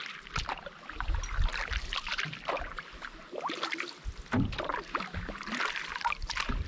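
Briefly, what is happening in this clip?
Canoe paddles dipping and pulling through calm lake water, with irregular splashes and drips from each stroke.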